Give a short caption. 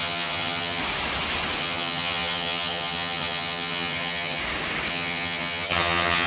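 Water rushing along a landscaped stream.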